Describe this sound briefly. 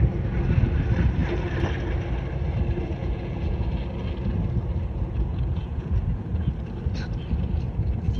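Steady low rumble of wind buffeting the microphone outdoors, with a few light clicks and rustles from plants being handled.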